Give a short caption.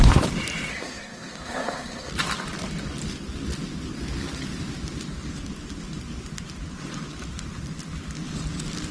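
Wasps stirred up after their nest in an old trailer was doused with diesel.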